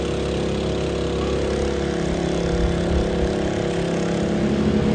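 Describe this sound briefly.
Engines running steadily.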